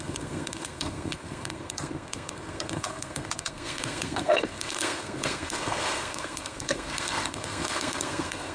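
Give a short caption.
Wood fire in a small twig stove crackling, with many sharp irregular pops.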